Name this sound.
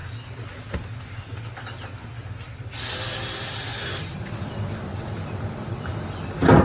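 drill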